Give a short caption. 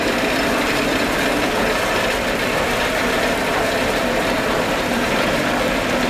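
Industrial rotary board cutter line (Kolbus PK and Mansfeld) running: a steady, dense mechanical clatter of motors, shafts and rotary knives.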